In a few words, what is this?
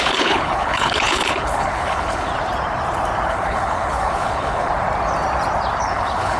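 handling noise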